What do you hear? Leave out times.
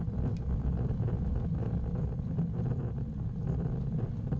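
Steady low rumble of tyre, road and wind noise picked up by a camera mounted on a road bike climbing a paved road.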